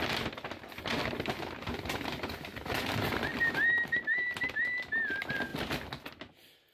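Crackly rustling and handling noise with many small clicks that stops about a second before the end. A run of short, high chirping notes sounds around the middle.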